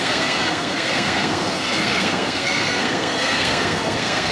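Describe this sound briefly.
Long freight container train passing close by, its wheels beating a steady clickety-clack over the rail joints.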